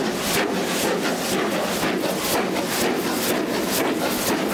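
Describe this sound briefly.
GWR Castle class steam locomotive 4079 Pendennis Castle working hard as it pulls away.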